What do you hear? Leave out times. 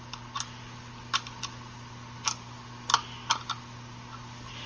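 Scattered light metallic clicks, about ten at uneven intervals, as a nut driver turns small nuts onto the threaded studs on the back of a tractor gauge. A steady low hum runs underneath.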